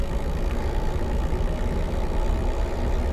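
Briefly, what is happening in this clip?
Steady wind rumble on the microphone of a camera on a moving road bike, mixed with the rolling noise of the tyres on asphalt, with a few sharp clicks and knocks now and then.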